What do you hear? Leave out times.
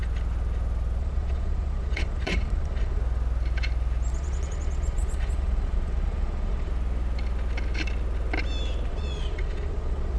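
A male pileated woodpecker's bill striking the peanut suet block and wooden platform feeder.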